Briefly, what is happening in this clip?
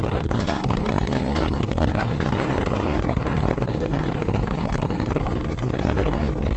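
Storm gale buffeting the microphone in a loud, steady rumble, over the wash of rough sea breaking onto shingle and a slipway.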